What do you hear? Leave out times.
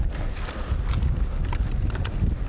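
Wind buffeting the microphone in a steady low rumble, with scattered light clicks and crackles over it.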